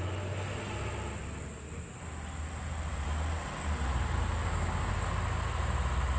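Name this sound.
truck engine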